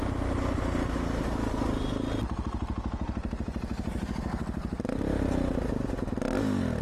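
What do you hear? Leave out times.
KTM Duke 390's single-cylinder engine running through an Akrapovič long-can slip-on exhaust fitted with a dB killer, rising in pitch several times as the bike accelerates on the road. The exhaust note is kept quiet by the dB killer.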